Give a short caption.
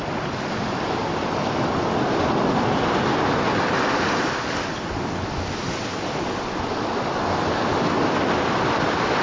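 Sea waves washing in on a pebble shore.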